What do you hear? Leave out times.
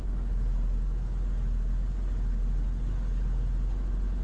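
Lorry's diesel engine running, heard from inside the cab as it drives slowly.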